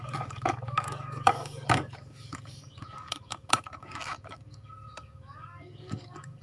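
Irregular sharp clicks and light knocks from hands handling an analog multimeter and its test probes at the repair bench, over a steady low hum.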